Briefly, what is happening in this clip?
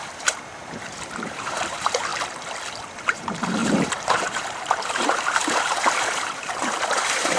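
River water running and rippling over a shallow riffle, with scattered small splashes from a hooked fish thrashing at the surface near a landing net.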